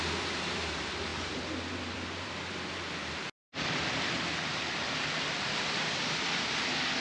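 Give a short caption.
Heavy rain pouring on an umbrella overhead and on wet pavement, a dense steady hiss.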